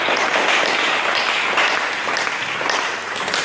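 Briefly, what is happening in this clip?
Congregation applauding: dense clapping that starts suddenly, holds steady.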